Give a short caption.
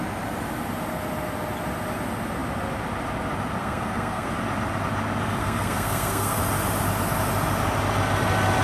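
InterCity 125 high-speed train pulling into a station platform.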